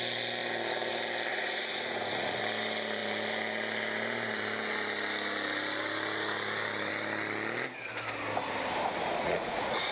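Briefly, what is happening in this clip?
Farm tractor's diesel engine running at full load while pulling a weight sled, a loud steady engine note that wavers in pitch.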